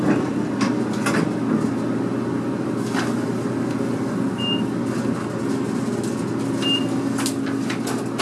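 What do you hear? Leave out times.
U.S. Elevator traction elevator car running, heard inside the cab.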